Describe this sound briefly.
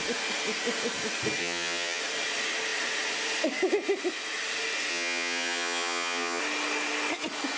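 Handheld hair dryer running steadily with an even airy hiss, aimed at the wet seat of a man's jeans to dry them. Brief bits of voices and laughter come through it.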